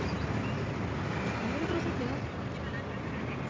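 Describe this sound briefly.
Car cabin noise while driving slowly: a steady low engine and road rumble heard from inside the car.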